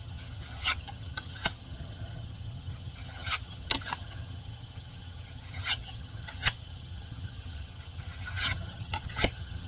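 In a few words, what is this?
trading cards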